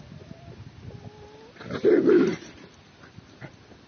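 A Kangal shepherd dog barks once, a short, deep bark about two seconds in that lasts about half a second. A few faint, thin whine-like tones come just before it.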